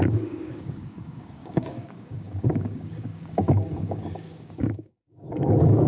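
A few scattered clicks and knocks over a low background. After a brief dropout about five seconds in, a steady rushing noise of a road bicycle being ridden starts and is the loudest sound.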